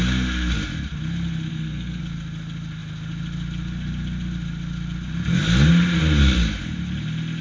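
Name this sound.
car exhaust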